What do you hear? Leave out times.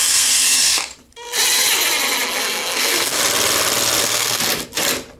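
Cordless drill boring through a steel tube frame, its whine dropping as it finishes.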